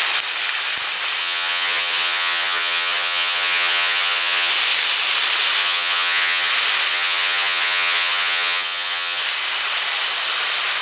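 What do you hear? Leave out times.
Freshly added raw meat sizzling and frying on a hot steel cooking disc, a steady hiss of fat and moisture spitting off the metal.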